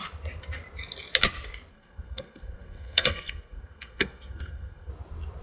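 Sharp clicks from hand tools at work: three loud ones and several fainter ticks, with a low rustle between.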